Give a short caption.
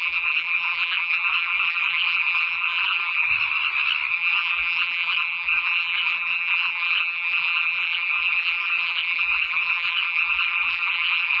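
Dense, steady chorus of many frogs calling, an unbroken mass of fast overlapping calls.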